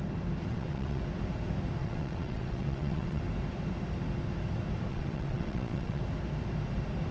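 Steady background noise on a Boeing 737 NG flight deck: a constant rushing hiss with a low hum and a couple of faint steady tones, unchanging throughout.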